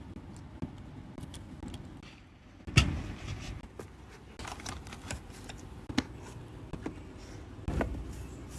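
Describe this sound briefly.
Metal tweezers handling miniature doll accessories: irregular small clicks, taps and scrapes as tiny jewelry and plastic doll shoes are set onto display stands and into an acrylic shoe rack, over a low steady hum.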